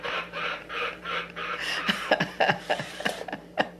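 A woman laughing heartily in repeated breathy bursts that trail off near the end.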